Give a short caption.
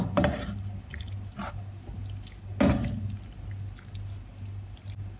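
Drained pasta tipped into a hot frying pan and stirred with a wooden spatula: wet sliding and dripping with scattered knocks and clatters.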